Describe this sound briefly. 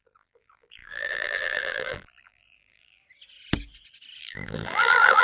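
Cattle mooing: four long moos.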